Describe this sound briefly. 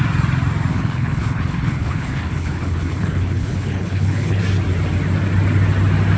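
Steady low engine rumble.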